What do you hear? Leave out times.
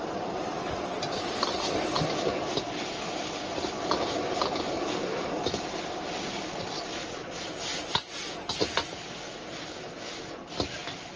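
Food sizzling in a hot wok as it is stir-fried.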